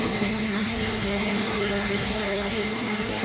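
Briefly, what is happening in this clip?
Motors and propellers of a Bambucopter Bluebird tricopter whining steadily, heard through the onboard GoPro. The pitch rises and falls as the throttle changes, and rushes of wind noise come through several times.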